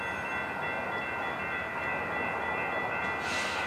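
Warning bells ringing steadily as a passenger train approaches, over the train's low rumble. A brief hiss comes about three and a half seconds in.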